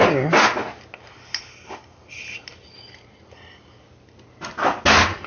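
Handling noise from a metal slinky coil and plastic toy parts being worked by hand at a table, with two sharp knocks: one about half a second in and a louder one near the end. A short voice sound comes just before the first knock.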